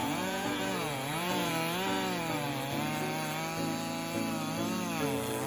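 Chainsaw engine running steadily under load while cutting wood, its pitch rising and falling about once a second as the engine speed changes.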